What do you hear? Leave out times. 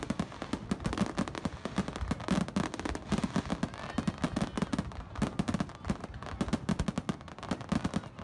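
Aerial fireworks shells bursting in a rapid barrage.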